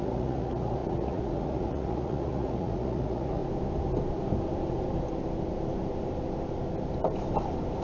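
Boat motor running steadily, a dull muffled hum, with a couple of light clicks about six and a half seconds in.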